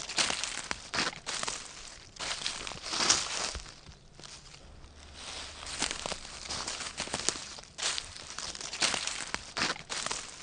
Culliford Tree Barrows, Dorset, UK - walking in leaves
Part of the Sounds of the Neolithic SDRLP project funded by The Heritage Lottery Fund and WDDC.